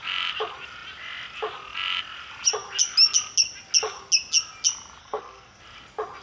Recorded by an ORTF setup (Schoeps CCM4x2) on a Sound Devices Mixpre6
GPS: -22.392431, -44.553263
Sound Ref: BR-190812-07
Recorded during the Interativos 2019 organized by Silo
RJ, Região Sudeste, Brasil, August 2019